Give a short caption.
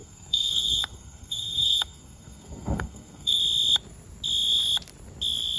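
Fire-damaged Wheelock AS fire alarm horn strobe sounding its horn in the temporal-3 evacuation pattern.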